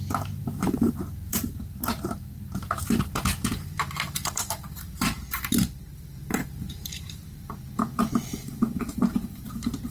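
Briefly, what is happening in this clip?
Irregular plastic clicks, taps and knocks as the white plastic housing of a Sonoff S20 smart plug is handled, opened up and its parts set down on a hard work surface.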